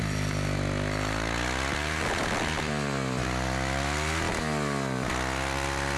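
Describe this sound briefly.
Yamaha FZ16's 153 cc single-cylinder four-stroke engine running through a custom free-flow exhaust, revved several times in quick blips with the pitch climbing and falling back.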